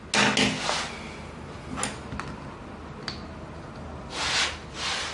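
Handling sounds from work on a string-art board of small nails and thread: a few sharp taps and clicks about half a second to half a second in, a lighter tick later, then two soft rustling swells near the end.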